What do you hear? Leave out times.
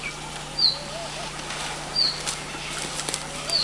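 Wild birds calling in the bush.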